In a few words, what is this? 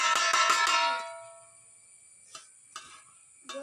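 bell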